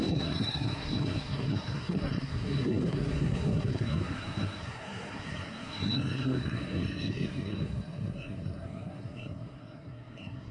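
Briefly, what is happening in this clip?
Four-rotor DroneTech Poseidon Pro Black 2 drone's motors and three-blade propellers whining as it descends and touches down on return-to-home.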